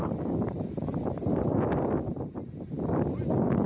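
Wind buffeting the microphone in a loud, uneven rumble.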